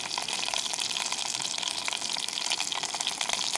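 Bear meat frying in bear fat in a small pot on a backpacking stove: a steady sizzle with many small crackles of spattering fat.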